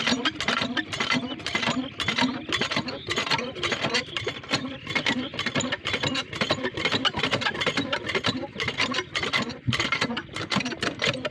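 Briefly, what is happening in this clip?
Small engine of an irrigation water pump running with a rapid, rough, even beat.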